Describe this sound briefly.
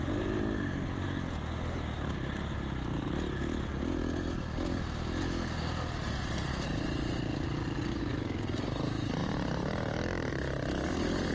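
Enduro dirt bike engine running hard, its revs rising and falling continuously as the throttle is worked.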